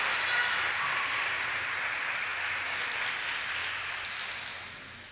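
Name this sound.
applause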